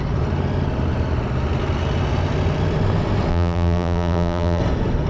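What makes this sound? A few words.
motorcycle engine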